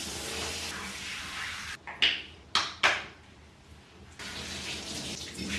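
Water spraying from a handheld shower head into a bathtub as hair is rinsed under it. The flow drops away a couple of seconds in, with a few short splashes, and runs again near the end.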